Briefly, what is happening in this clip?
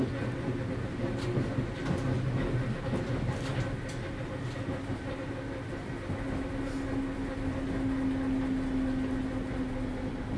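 Inside a BREL Class 319 electric multiple unit on the move: wheels rumbling on the rails under a steady hum from the GTO-thyristor-controlled DC traction equipment.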